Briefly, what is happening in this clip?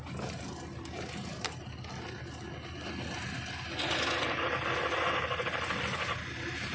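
GE U20 diesel-electric locomotive running, heard from its outside walkway: a steady low engine hum with wheel and rail noise.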